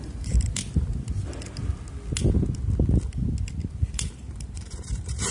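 Gusting wind buffeting the microphone, a low rumble that swells and drops, with a few sharp clicks.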